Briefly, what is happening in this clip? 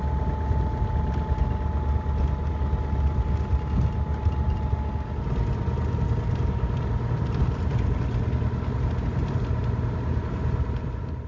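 Jabiru 170 light aircraft's engine and propeller running steadily at low power while taxiing, heard from inside the cockpit.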